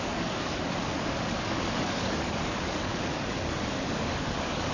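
Fast, turbulent muddy water churning along a concrete channel: a steady rushing.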